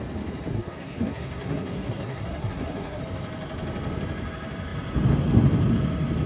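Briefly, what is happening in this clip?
Wind buffeting the microphone.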